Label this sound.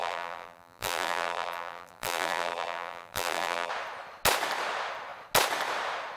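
pistol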